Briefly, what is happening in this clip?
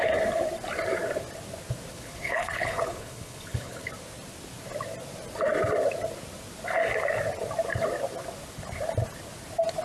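Muffled underwater water noise picked up through an action camera's waterproof housing.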